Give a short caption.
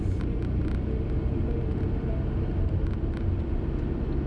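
Car driving along a road: a steady rumble of engine and tyres.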